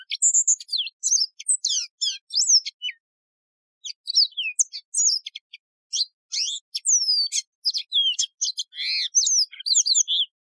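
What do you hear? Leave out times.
Yellow-fronted canary singing: a long, fast run of varied high sliding notes and trills.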